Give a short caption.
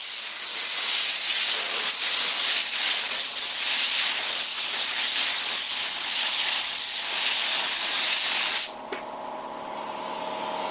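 Paint spray gun hissing as it sprays high-build primer, in long passes that stop and start as the trigger is released.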